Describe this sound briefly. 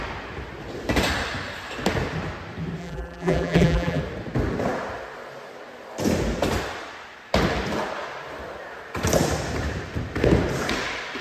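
Skateboards clacking and slapping: a string of irregular sharp knocks from tails popping, boards landing and hitting the ground, with wheels rolling on wood and concrete between them.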